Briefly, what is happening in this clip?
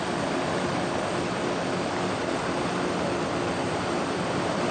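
Gas burner flame blowing steadily against a fire-barrier test sample: an even rushing noise with a faint hum, growing slightly louder over the stretch.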